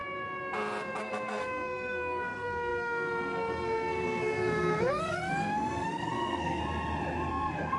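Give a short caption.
Sirens of fire engines and an ambulance responding.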